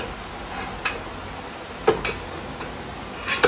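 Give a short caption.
Irregular sharp knocks and clicks, about seven of them, as the assembled TVS Star Sport engine crankcase is shifted and turned over on a welded steel work stand, metal knocking on metal.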